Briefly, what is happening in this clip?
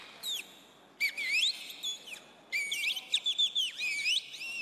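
High, bird-like whistled calls: clusters of short chirps and quick rising and falling glides, repeating with brief pauses.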